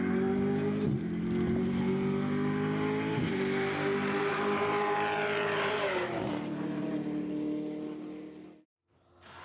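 Holden Commodore V8 Supercar engine at high revs as the car runs toward and past, with short breaks in the note about half a second in and again a few seconds later. The pitch drops as it goes by, then the sound fades and cuts off abruptly near the end.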